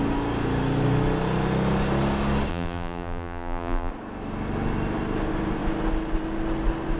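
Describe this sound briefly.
1955 Porsche 356 Pre-A Speedster's air-cooled flat-four engine pulling the car along, heard from the open cockpit.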